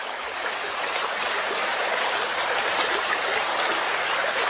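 Steady rushing of a flowing river, growing slightly louder over the few seconds.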